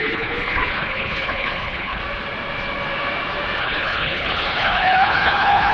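Boeing 777-200ER's twin jet engines spooling up on the takeoff roll: a whine that rises steadily in pitch over a continuous rumble, growing a little louder near the end.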